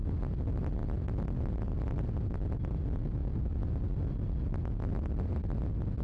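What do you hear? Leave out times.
Fiberglass bass boat running at speed: a steady, loud low rumble of wind buffeting the microphone mixed with the outboard motor and the hull on the water.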